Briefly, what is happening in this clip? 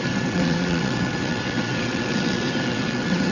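Electric car polisher with a foam pad running steadily on black car paint, polishing with a finer compound to take out pad marks: a constant high motor whine over a low hum.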